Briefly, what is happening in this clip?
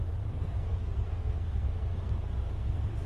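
Steady, loud rush of moving air over a deep, even rumble, with no engine note: large fans running.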